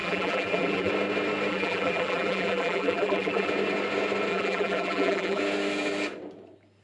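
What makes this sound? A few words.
drill press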